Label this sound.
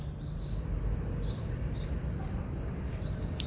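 bird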